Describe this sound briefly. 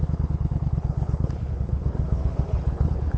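1997 Yamaha Virago 1100's air-cooled V-twin running through aftermarket Vance & Hines pipes, a steady, rapid low exhaust pulse as the bike pulls away from a stop.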